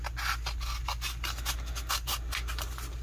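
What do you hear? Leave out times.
Scissors snipping through a printed adhesive vinyl decal sheet: a quick run of small cuts and clicks.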